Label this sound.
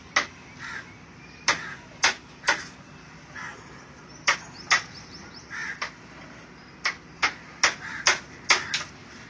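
knocking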